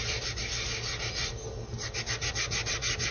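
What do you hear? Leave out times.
An acetone-soaked cleanup pad rubbed quickly back and forth to wipe stray polish from around a nail.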